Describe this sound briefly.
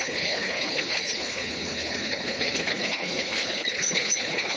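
Crawler bulldozer at work: its diesel engine and steel tracks running in a steady mechanical din.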